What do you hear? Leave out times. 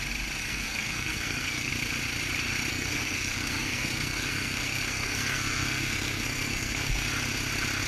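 Quad bike engine running steadily as it rides along a wet track.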